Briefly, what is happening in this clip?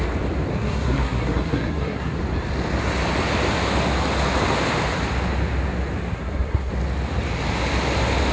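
Wind buffeting the microphone over waves washing in the channel.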